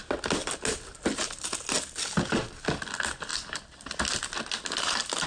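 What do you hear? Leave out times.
Trading-card packaging being torn open: plastic wrapping ripped and crinkled, with scattered clicks and taps.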